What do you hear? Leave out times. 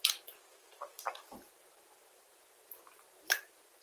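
A person chewing french fries close to a clip-on microphone: irregular small smacks and clicks of the mouth.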